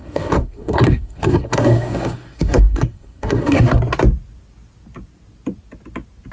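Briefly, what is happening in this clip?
Clicks and knocks of controls being handled.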